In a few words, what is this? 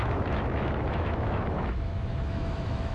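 wind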